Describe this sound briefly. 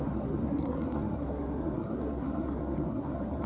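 Steady low drone of an idling engine, unchanging in level, with a few faint clicks over it.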